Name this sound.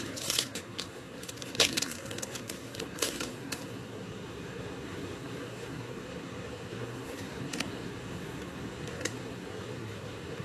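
card wrapper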